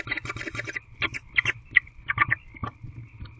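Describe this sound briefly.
Frogs calling in a steady, pulsing chorus.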